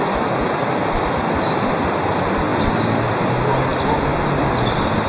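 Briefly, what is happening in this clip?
Steady outdoor hiss with many short, high bird chirps scattered throughout, small garden birds calling.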